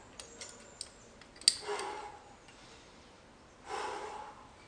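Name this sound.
breathing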